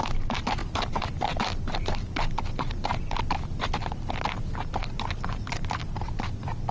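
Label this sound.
horse hooves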